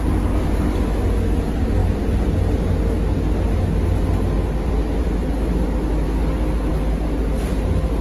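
Cabin noise of a ZiU-682V-012 trolleybus under way: a steady, heavy drone of the traction drive and road noise, with a faint constant hum running through it.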